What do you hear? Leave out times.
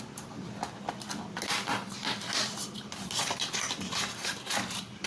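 Cardboard retail box and plastic packaging being handled and opened: irregular clicks, scrapes and crinkly rustling as the inner plastic tray is slid out of the cardboard sleeve, busiest in two spells.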